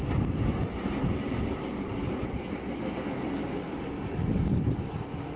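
Homemade band sawmill running, its small engine driving the band blade around motorcycle-wheel band wheels as the sawhead carriage is pushed along its rails toward a birch log. A steady low rumble, swelling louder about four seconds in.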